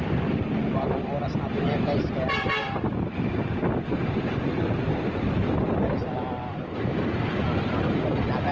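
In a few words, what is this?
traffic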